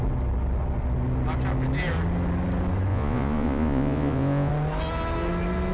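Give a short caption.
McLaren 765LT's twin-turbo V8 heard from inside the cabin while driving.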